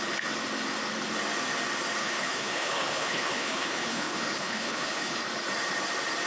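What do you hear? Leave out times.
Metal lathe running while a cutting tool turns a steel shaft: a steady machine noise with a constant high whine.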